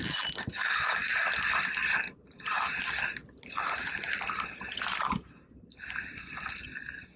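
Spinning reel being cranked in short spurts with brief pauses, a stop-and-go retrieve of a lure, with a sharp handling knock at the very start. The reel's gears whir during each spurt, and the sound trails off into faint ticks near the end.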